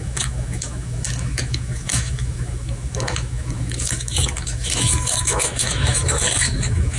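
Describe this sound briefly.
Paper-craft handling: foam adhesive dimensionals peeled from their backing sheet and a cardstock poinsettia layer handled and pressed into place, giving faint, irregular small clicks and papery rustles.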